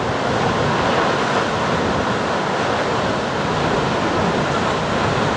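Kegon Falls, a tall waterfall, plunging with a steady, even rush of falling water.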